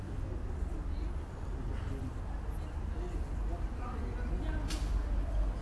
on a parking area in the late afternoon, dofferent kind of wheel traffic passing by
soundmap international: social ambiences/ listen to the people in & outdoor topographic field recordings